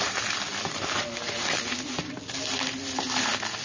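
Bubble wrap and plastic packaging crinkling and rustling as hands unwrap a parcel, with irregular crackles.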